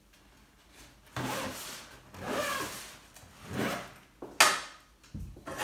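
Fabric cool bag being handled and its zip pulled shut, heard as about five noisy rubbing strokes, with one sharp click about four and a half seconds in.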